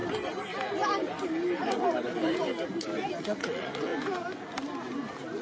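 Indistinct chatter of several men's voices talking over one another, with a few faint sharp clicks.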